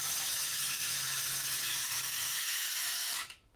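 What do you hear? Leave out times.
Porter-Cable 20V cordless circular saw cutting wooden trim boards in three runs. Each run opens with a rising whine as the blade spins up.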